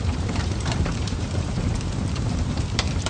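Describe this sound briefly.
Wood fire burning: irregular sharp crackles and pops from the logs over a low, steady rumble of the flames.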